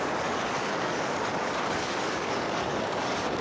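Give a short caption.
Steady rush of wind over the microphone of a moving motorcycle.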